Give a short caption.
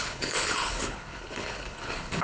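Crisp fuchka (pani puri) shells crunching and cracking as they are chewed, a few sharp crunches in two clusters.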